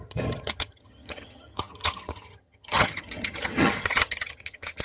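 Plastic-wrapped Gems chocolate packets crinkling and rustling as they are pulled out of a plastic tube and handled, a string of sharp crackles that grows denser in the second half.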